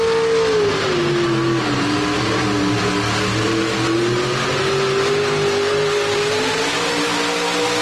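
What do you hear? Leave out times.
Pro stock mini pulling truck's engine, running through open exhaust stacks, revving as it takes the sled.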